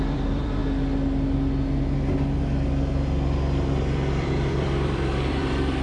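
Diesel engine of a working tractor running at a steady speed, with its low hum growing stronger about halfway through.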